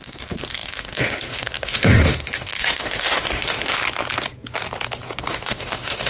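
Foil booster-pack wrapper being crinkled and torn open by hand: an irregular crackling rustle with sharper tearing noises.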